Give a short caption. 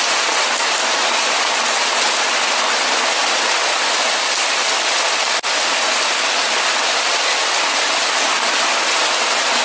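Steady rain falling on fields and trees.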